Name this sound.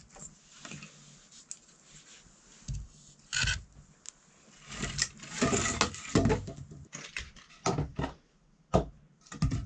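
knocking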